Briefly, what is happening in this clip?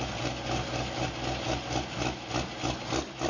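Large tractor diesel engine running hard and continuously at a tractor pull, with its pitch dipping briefly a couple of times.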